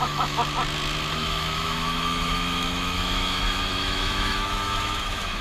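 Vespa scooter engine running steadily at riding speed, its note climbing slowly as it speeds up, with wind and road noise on the microphone.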